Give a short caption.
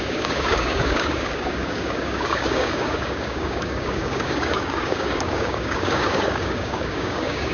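Floodwater flowing and rushing steadily past, a constant even noise.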